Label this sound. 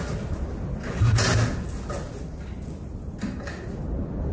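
pull starter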